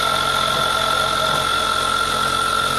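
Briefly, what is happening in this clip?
Milling machine spindle running with an end mill cutting metal.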